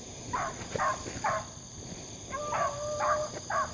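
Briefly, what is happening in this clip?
A pack of rabbit hounds giving tongue in bursts of quick yelping barks, with a few longer drawn-out bawls: the pack running a rabbit. A steady high insect trill continues underneath.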